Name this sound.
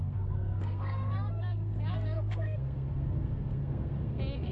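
UTV engine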